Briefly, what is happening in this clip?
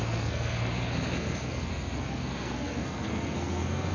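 Heavy diesel trucks running close by, a Hino 500 fuel tanker among them: a steady low engine rumble with road and traffic noise.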